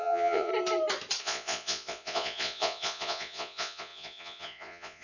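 Voices holding a last drawn-out sung note that falls in pitch and breaks off about half a second in, then quick hand clapping of applause, about five or six claps a second, through the rest.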